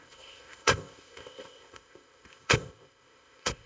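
The centre armrest lid of a BMW X1 being worked open and shut, giving three sharp plastic knocks: about a second in, midway and near the end. It snaps shut hard rather than closing slowly.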